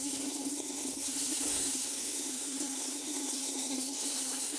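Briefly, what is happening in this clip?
Marinated chicken pieces sizzling on a hot grill plate: a steady hiss, with a low hum underneath.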